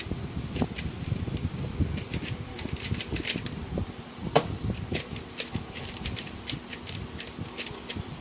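GuoGuan YueXiao 3x3 speedcube being turned fast during a timed solve: a rapid run of plastic clicks and clacks from the layers snapping round, with the loudest clack just past four seconds in. The clicks thin out in the second half as the solve ends and the timer is stopped.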